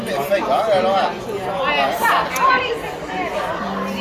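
Chatter: several people talking, their voices overlapping.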